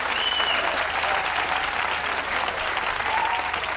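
Audience applauding, a steady dense clatter of many hands clapping.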